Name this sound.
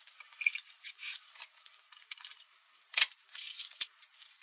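power drill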